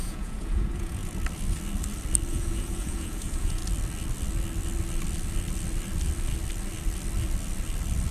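Wind buffeting the action camera's microphone, an uneven low rumble, with a few small handling clicks as the camera is turned.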